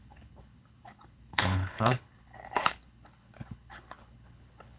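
A small cardboard toy-car box being handled and opened by hand: light clicks and scrapes, with a louder rasping scrape of cardboard about one and a half seconds in and a sharp snap near three seconds.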